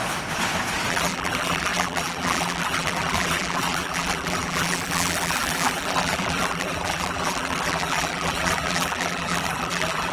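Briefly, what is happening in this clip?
Long freight train of open box wagons rolling steadily past, with rapid clicking of the wheels over the rail joints.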